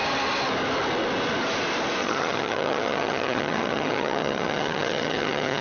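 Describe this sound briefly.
Container flat wagons of an intermodal freight train rolling past at steady speed: a continuous noise of steel wheels running on the rails.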